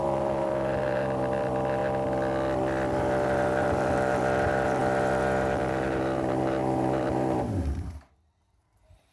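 Honda CBX1000's inline six-cylinder engine, on Keihin FCR carburettors and an AJKO titanium exhaust, idling steadily. About seven and a half seconds in it is switched off and runs down to a stop.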